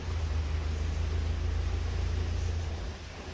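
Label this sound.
vehicle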